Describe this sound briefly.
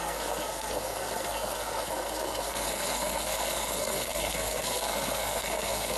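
A stream of water pouring and splashing down between two stones into a channel in the ground.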